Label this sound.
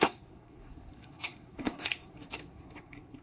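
ratchet wrench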